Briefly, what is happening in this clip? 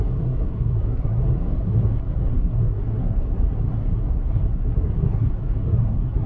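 Steady drone of a car driving at highway speed, heard from inside the cabin: continuous low engine and road noise.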